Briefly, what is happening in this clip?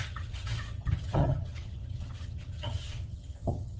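Hands working fondant and baking tools on a granite worktop: scattered rustling and scraping.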